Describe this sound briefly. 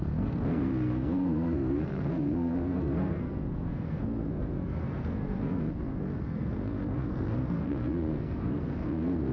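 Motocross bike engine heard from on the bike, revving hard and easing off again and again as it is raced, its pitch climbing and falling with the throttle and gear changes.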